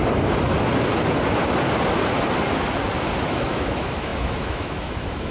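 Ocean surf on a beach: a wave breaks, loudest about half a second in, then washes out and fades over the next few seconds.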